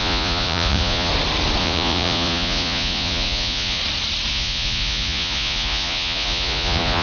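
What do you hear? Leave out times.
The din of a huge flock of birds calling all at once, merged into a dense, steady hiss.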